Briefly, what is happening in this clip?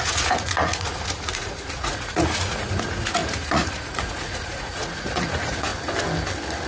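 Metal spatula scraping and knocking against a metal baking tray while milk pudding caramelizes on the gas burner, with a faint sizzle underneath.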